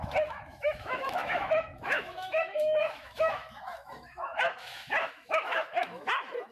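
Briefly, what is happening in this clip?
A pack of boar-hunting dogs barking and yelping in quick, overlapping barks.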